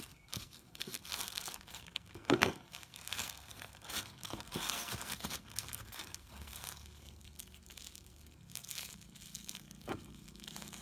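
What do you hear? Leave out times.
Plastic courier bags and bubble wrap crinkling and rustling as the parcels are handled and torn open by hand.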